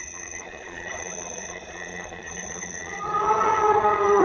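Night bush ambience with insects trilling in on-and-off spells. From about three seconds in, a loud, drawn-out elephant call rises over it, its pitch dropping at the end.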